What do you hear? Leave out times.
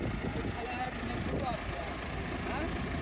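Massey Ferguson 385 tractor's diesel engine idling steadily, with faint voices of people standing around it.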